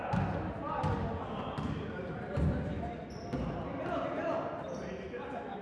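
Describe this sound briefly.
Basketball game in a gym: the ball bouncing on the court again and again, amid players' and spectators' voices and shouts echoing in the hall.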